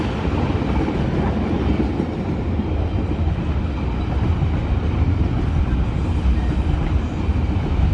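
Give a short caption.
Long train of empty coal hopper wagons rolling past on the rails: a steady rumble and clatter of wheels on track.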